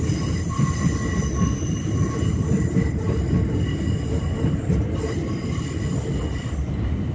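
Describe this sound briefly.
Southeastern Class 465 Networker electric train pulling out.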